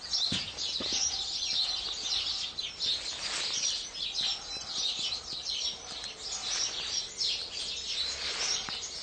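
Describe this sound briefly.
Aviary birds chirping continuously: a dense, high-pitched chatter of many overlapping calls.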